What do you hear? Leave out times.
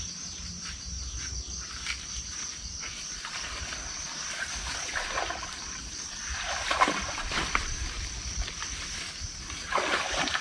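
Steady high-pitched insect chorus, with brief rustles and cracks of vegetation several times.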